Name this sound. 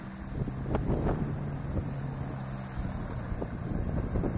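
autogyro engine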